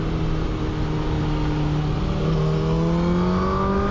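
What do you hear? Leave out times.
Suzuki GSX-R1000 K6's inline-four engine pulling through a run of bends at moderate revs. Its pitch rises under throttle and sags off between corners several times, with a steady wind rush over the microphone.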